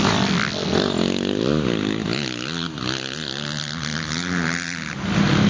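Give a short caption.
Several motocross bikes' engines revving hard and easing off as the bikes come over a rise on a dirt track and pass, with the engine pitch rising and falling.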